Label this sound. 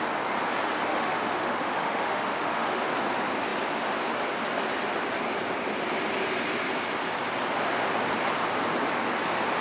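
waves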